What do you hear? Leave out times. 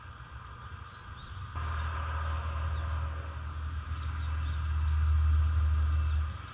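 Small birds give short, high chirps in the background.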